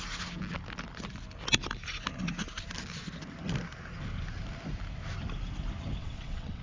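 Chevrolet car rolling slowly along a rain-soaked, flooded street, heard from inside the cabin: a steady low engine and road rumble with the hiss of tyres on wet pavement. A few sharp clicks and knocks are scattered through it, the loudest about two seconds in.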